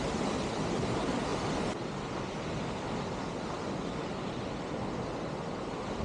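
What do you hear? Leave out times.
Steady rushing noise of Hunua Falls, which is in full flow.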